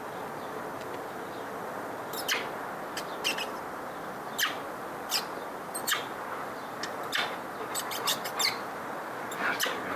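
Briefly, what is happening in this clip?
Nestlings begging in the nest.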